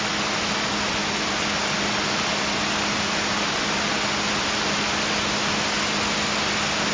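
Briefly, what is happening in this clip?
Small aircraft in cruising flight: a steady rush of air with a constant low engine hum beneath it, unchanging throughout.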